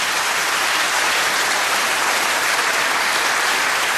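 Audience applauding, a steady wash of clapping that tapers slightly near the end.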